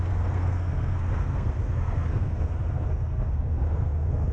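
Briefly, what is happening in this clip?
Yamaha FJR1300A's inline-four engine running at road speed, with wind rushing over the microphone.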